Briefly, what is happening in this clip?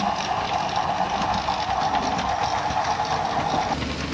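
HO-scale model trains running: small electric motors whirring and metal wheels rattling on the track.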